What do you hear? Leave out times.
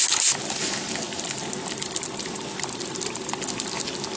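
Liquid dripping and splashing back into a bucket as a freshly dyed anodized aluminum part is lifted out of the dye bath: a knock.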